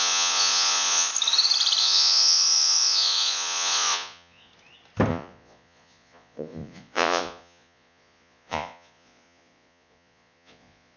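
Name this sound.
cordless drill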